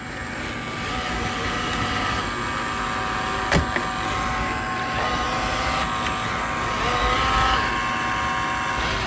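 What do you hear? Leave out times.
iRobot Roomba j7 robot vacuum driving on a mapping run with its main brushes off.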